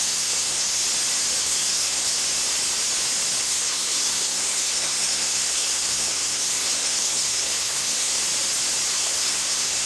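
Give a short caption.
Vibratory bowl feeder running: a steady, even hiss with no rhythm or separate knocks.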